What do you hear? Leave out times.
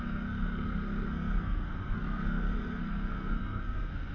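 ATV engine running steadily under way on a dirt trail.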